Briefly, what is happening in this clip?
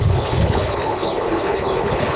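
Outdoor dawn ambience: faint, scattered bird chirps over a steady background hum.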